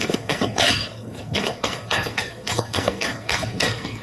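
A deck of tarot cards shuffled by hand: an irregular run of sharp little clicks and flicks, several a second.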